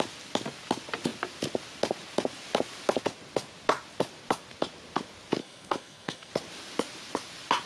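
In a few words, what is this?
mortar and pestle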